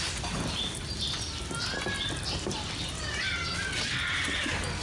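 Small birds chirping faintly, short high chirps repeating throughout, with a few longer sliding calls in the middle.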